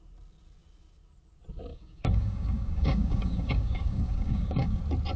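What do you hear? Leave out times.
Scratching and clicking of a tit's claws on the wooden nest box as it climbs to the entrance hole and leaves, over a steady hiss from outside.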